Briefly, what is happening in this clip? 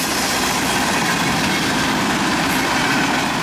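Freight train boxcars rolling past close by: a steady rumble of steel wheels running on the rails.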